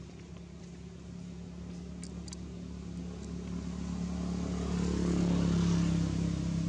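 A motor engine running with a steady low hum, growing louder as it approaches and loudest about five and a half seconds in.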